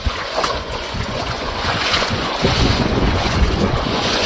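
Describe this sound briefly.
Feet splashing through a shallow, stony river while wading and jogging across, with the water rushing around the legs.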